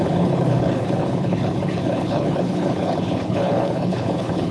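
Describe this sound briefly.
Ragdoll cat purring steadily, a continuous low rumbling purr.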